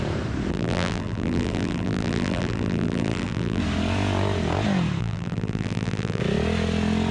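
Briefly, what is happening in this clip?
Racing ATV engines revving up and down as several quads pass in turn, the pitch rising and falling with the throttle.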